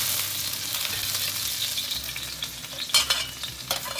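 Minced garlic and chili sizzling in hot oil in a cast-iron wok while a metal ladle stirs them, releasing their aroma. The ladle clanks against the wok a few times near the end.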